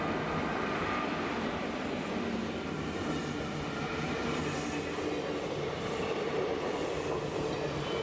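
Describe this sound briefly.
Passenger train hauled by an electric locomotive passing close by.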